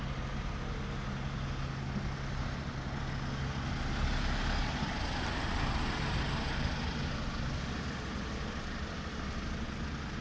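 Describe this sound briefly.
A vehicle engine idling with a steady low hum.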